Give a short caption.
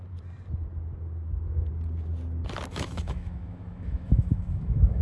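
Paper crinkling and rustling as a hand-made paper package is opened.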